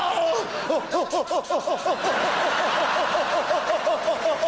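Live theatre audience laughing. From about half a second in, a rapid run of short pitched rise-and-fall sounds comes through, about five a second.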